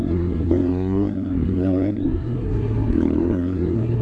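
2019 Thumpstar 140cc pit bike's single-cylinder four-stroke engine running hard through a wheelie, its pitch rising and falling several times as the throttle is worked to hold the wheelie.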